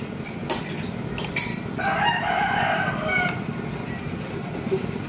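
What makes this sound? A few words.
rooster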